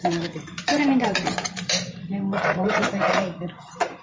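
A spoon clinking and scraping against the inside of a pressure cooker as a thick curry is stirred, in many short knocks.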